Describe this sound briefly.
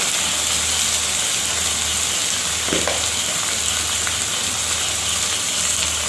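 Tomatoes, onion and turmeric frying in hot oil in a kadhai: a steady sizzle with a few faint crackles.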